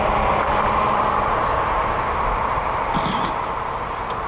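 Electric 1/10-scale VTA-class RC touring cars racing on asphalt: the high whine of their motors rises in pitch again and again as the cars accelerate, over a steady rushing noise.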